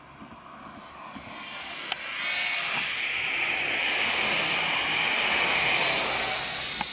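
DJI Mavic Mini's propellers whirring, growing louder from about two seconds in as the small drone passes close by, then easing off near the end.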